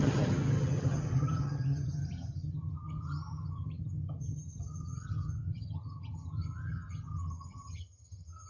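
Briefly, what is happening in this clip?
Chickens crowing and clucking.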